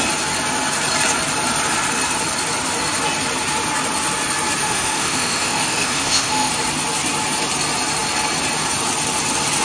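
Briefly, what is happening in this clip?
Band sawmill running, its blade cutting lengthwise through a large log with a steady noise.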